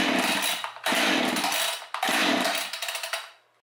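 Husqvarna 550XP Mark II two-stroke chainsaw pull-started three times in quick succession. Each pull gives about a second of engine noise that dies away, and the engine does not keep running.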